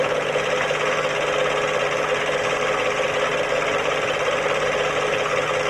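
Film projector running: a steady, rapid mechanical clatter with a whirr underneath.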